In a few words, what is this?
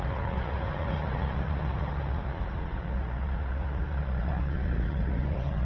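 truck engine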